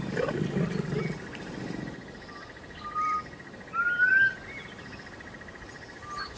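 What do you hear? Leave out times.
Lions growling and snarling over a kill in a series of irregular low growls.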